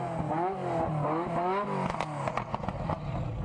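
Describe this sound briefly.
Ferrari F40's twin-turbo V8 being revved while parked, blipped again and again so its pitch rises and falls in quick waves, with sharp crackles in between.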